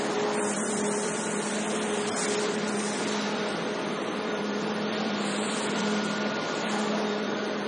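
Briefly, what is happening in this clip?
Electric motor and hydraulic pump unit of a tunnel kiln's kiln-car handling machinery running with a steady hum.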